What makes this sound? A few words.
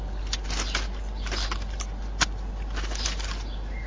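bird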